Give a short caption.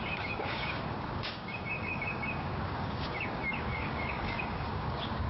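Small songbirds chirping in repeated runs of quick high notes over a steady outdoor background hiss. A few sharp clicks and rustles come from handling as a lace is threaded through a tire-tread sandal.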